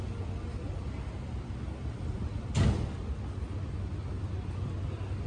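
Two heavy thuds about three seconds apart, over a steady low engine hum from the street.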